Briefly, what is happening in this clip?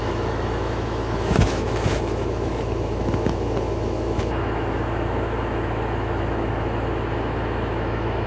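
Steady low hum and hiss.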